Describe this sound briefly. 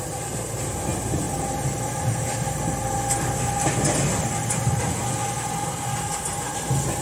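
Electric locomotive running along the track, with a steady rolling rumble and a steady high whine.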